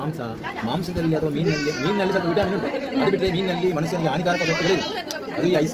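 Speech only: men in conversation.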